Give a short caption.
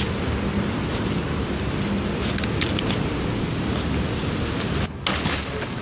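Sharp snaps and crackles of cassava roots and dry stems being broken and pulled from the soil by hand, amid rustling dry leaf litter.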